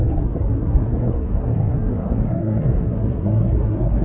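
Harbour ambience: a steady low rumble from a small outboard-powered dinghy crossing the harbour and wind on the microphone, with faint voices near the start.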